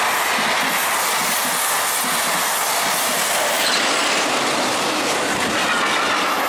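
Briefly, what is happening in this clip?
SBB passenger train passing close at speed.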